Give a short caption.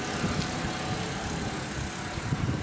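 An engine running steadily, loud and continuous.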